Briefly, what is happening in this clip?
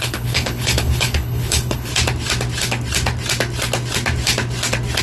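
A tarot deck being shuffled by hand.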